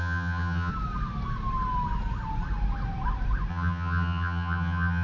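Emergency vehicle sirens sounding together: a slow wail that rises and falls in pitch twice, over a fast yelp warbling about four times a second, with the low rumble of traffic beneath.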